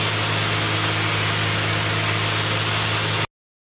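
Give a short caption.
CNC machining center milling hardened steel with a 6 mm carbide ball end mill: a steady spindle whine over a constant hiss.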